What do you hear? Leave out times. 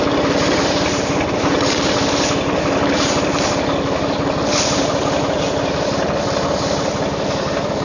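John Deere 820 three-cylinder diesel tractor engine running steadily, with occasional short knocks.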